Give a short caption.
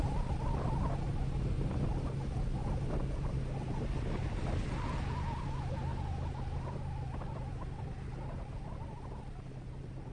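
TVS Apache RTR motorcycle's single-cylinder engine running at a steady cruise, with wind noise on the helmet microphone.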